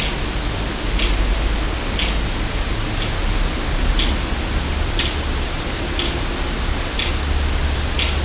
"You are Gone", Atmosphere in a kitchen, Saint-Girons, France - "You are Gone ", atmosphere in a kitchen of an old house.
You are gone, and I am here to listen your absence.
Atmosphere in a kitchen of an old house, in 6 avenue Galliéni, St Girons, France. Clocks and nothing else...